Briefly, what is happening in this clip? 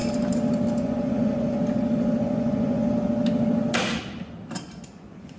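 Monarch 10EE lathe humming steadily with its power on.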